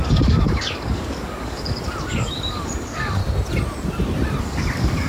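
Birds chirping and calling in short, scattered notes, over a low rumble that is loudest about half a second in.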